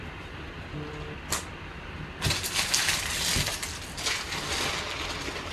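A single click, then a trading-card pack wrapper crinkling and rustling as it is handled, loudest for about two seconds near the middle before trailing off into lighter rustling.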